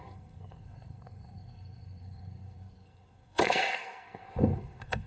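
A Ruger American bolt-action rifle in .22 WMR (.22 Magnum) fires one shot about three and a half seconds in, a sharp crack with a short ringing tail. About a second later come a thud and a few quick metallic clicks as the bolt is worked.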